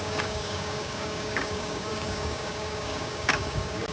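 A steady buzzing drone over a background hiss, with three brief high chirps, the last and loudest about three and a half seconds in.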